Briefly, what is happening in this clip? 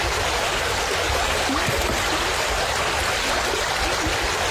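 Water running steadily in a concrete tank, with a few faint clicks.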